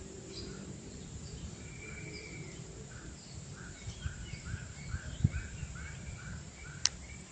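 Outdoor background with birds chirping, a steady high-pitched whine and a low rumble. In the middle comes a run of short calls about three a second, and there is a single sharp click near the end.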